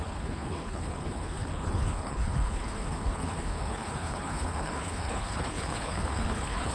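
Steady hum of a camera drone's motors and propellers, with wind rumbling on the microphone in low gusts that swell a little before halfway and again near the end.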